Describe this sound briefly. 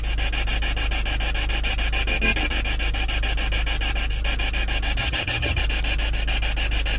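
Steady static hiss with a fast, even flutter: radio interference picked up on the recording.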